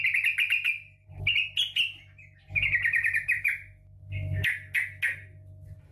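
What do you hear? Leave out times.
Yellow-vented bulbul singing loudly and continuously.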